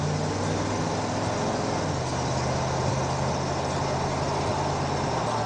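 1973 Ford Mustang Mach 1's V8 engine running steadily at cruise, heard from inside the cabin over a wash of tyre and wind noise.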